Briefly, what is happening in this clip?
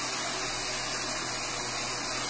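Countertop blender running with a full jar of milk-based walnut sauce.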